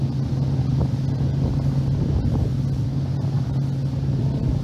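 Small speedboat's engine running at a steady cruise, a constant low drone, with wind buffeting the microphone and water rushing along the hull.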